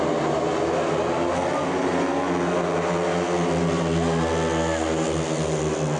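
Four speedway bikes' 500cc single-cylinder methanol engines racing flat out together, a loud, steady layered engine note that wavers in pitch as the riders throttle through the bend.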